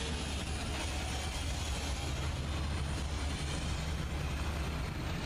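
CSX double-stack container train rolling past, a steady low rumble under an even noise of wheels on rail.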